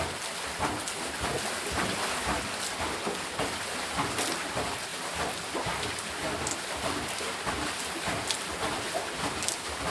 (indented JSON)
{
  "title": "Le Val, France - Moulin à huile",
  "date": "2016-12-07 09:30:00",
  "description": "la roue du moulin à huile a été commandée le 18 septembre 1720 au sieur Buffe\nla roue était actionnée par un canal conduisant les eaux de la source des Trege\nThe wheel of the oil mill was ordered on 18 September 1720 to Sieur Buffe\nThe wheel was operated by a canal leading the waters of the Trege source",
  "latitude": "43.44",
  "longitude": "6.07",
  "altitude": "240",
  "timezone": "GMT+1"
}